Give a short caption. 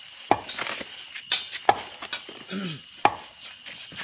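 Long pestle pounding rice in a bucket to make pinipig.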